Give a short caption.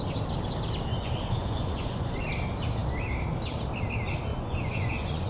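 Many small birds chirping continuously in overlapping short calls, over a steady low outdoor rumble.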